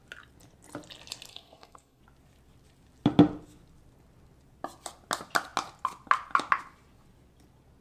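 Metal spoon scraping and tapping against a small plastic tub and a clear plastic container while rinsing sourdough starter out with water: a short swish about a second in, a sharp knock about three seconds in, then a quick run of clinks.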